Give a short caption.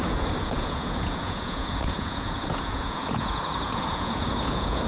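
Outdoor ambience.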